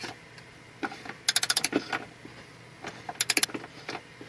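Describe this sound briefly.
Several short runs of rapid light clicks.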